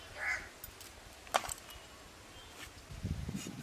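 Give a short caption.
Crows cawing on and off, with small birds chirping, over sharp clicks and knocks of vegetables and star fruit being cut on a bonti blade.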